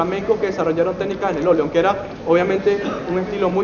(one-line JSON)
{"title": "Brugge, België - Tourist guidance", "date": "2019-02-16 13:30:00", "description": "Arentshuis. Tourist guidance in Spanish for many tourists, automatic speech repeated a thousand times. The guide voice reverberates on the brick facades of this small rectangular square.", "latitude": "51.20", "longitude": "3.22", "altitude": "5", "timezone": "GMT+1"}